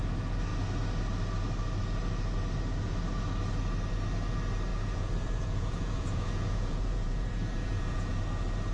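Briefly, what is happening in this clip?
Helicopter in cruise flight heard from inside the cabin: a loud, steady drone with a strong low rotor hum and thin, steady whining tones above it.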